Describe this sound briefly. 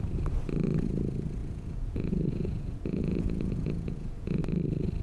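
Domestic cats meowing.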